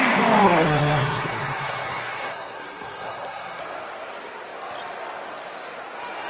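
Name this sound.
basketball game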